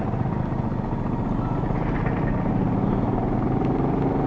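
Motorcycle engine running steadily under way, heard from the rider's own bike with a low rumble of wind noise.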